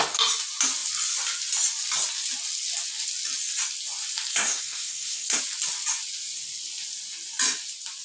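Chopped onions sizzling in hot oil in an iron kadai, gradually easing off. A perforated steel ladle stirs them and scrapes and knocks against the pan several times.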